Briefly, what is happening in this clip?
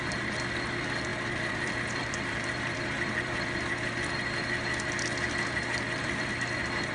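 Logan 10-inch lathe running steadily under power feed as a high-speed-steel boring bar cuts inside an aluminum bore, a constant hum with a steady higher ring that stays unchanged.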